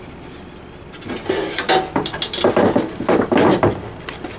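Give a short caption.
Metal clanks and rattles from a wall pack light's metal housing being handled and swung shut over its reflector.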